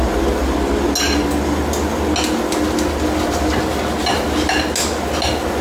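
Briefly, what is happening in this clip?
Scattered clinks and knocks of a fork against a bowl and pans, about a dozen sharp taps at irregular intervals, over a low steady hum.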